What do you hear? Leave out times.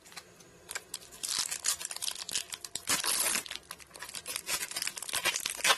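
A sealed trading-card pack's plastic wrapper being torn open and crinkled by gloved hands.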